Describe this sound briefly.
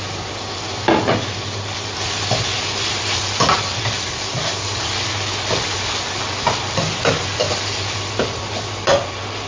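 A meat-and-vegetable stir-fry sizzling in a nonstick wok while a perforated metal spoon stirs it, with irregular clicks and scrapes of the spoon against the pan over the steady hiss. A steady low hum runs underneath.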